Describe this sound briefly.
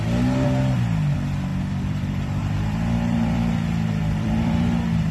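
ATV engine revving hard under load in deep mud, its pitch swooping up and down several times as the throttle is worked.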